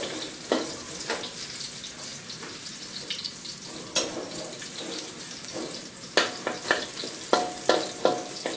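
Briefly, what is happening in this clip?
Chopped garlic sizzling in hot oil in a steel wok, with frequent sharp clicks and scrapes of a metal spatula stirring it against the pan.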